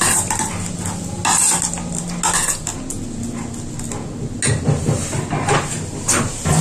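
Kitchen utensils clinking and clattering off and on: single light knocks a second or more apart, then a louder run of clatter near the end.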